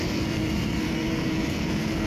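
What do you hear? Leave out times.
Hydraulic excavators, among them a Kobelco SK210, working at close range: diesel engines running steadily under load with a steady hydraulic whine over them, and a few light knocks as the buckets handle soil and concrete.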